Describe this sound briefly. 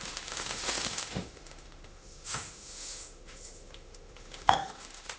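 Granulated sugar poured from a plastic bag into a plastic measuring cup and emptied into a steel pot: the hiss of running sugar grains and the crinkle of the bag come in several bursts.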